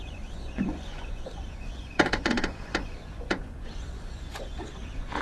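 Sharp clicks and knocks of fishing tackle being handled, with a quick rattling run of them about two seconds in and another near the end, over the low steady hum of a boat's engine.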